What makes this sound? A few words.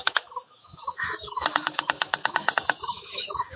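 clicking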